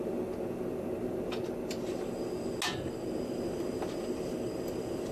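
Iwatani Petit Slim II butane cartridge stove being lit: a couple of light clicks as the knob is worked, then one sharp, loud igniter click about two and a half seconds in, over a steady low hum.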